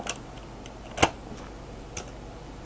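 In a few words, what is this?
clicks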